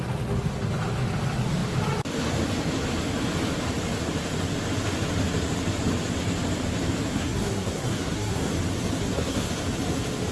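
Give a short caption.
Geared Shay steam locomotives working hard as they shove a train up a steep mountain grade: a loud, steady rumble with hissing steam and the clatter of wheels on rail.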